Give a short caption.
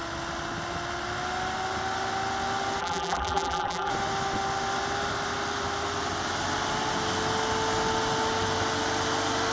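Diesel engines of several farm tractors, the nearest a Başak, running hard under load as they tow a truck stuck in sand. The engine note climbs slowly and steadily in pitch and grows louder.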